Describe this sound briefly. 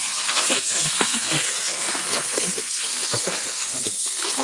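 Compressed-air spray gun blasting petrol onto a carbon-fouled intake manifold to wash it.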